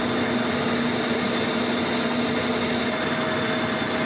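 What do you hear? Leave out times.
Lathe running steadily with a brake disc spinning on its spindle while the disc is polished: an even mechanical running noise with a few constant tones over a dense hiss.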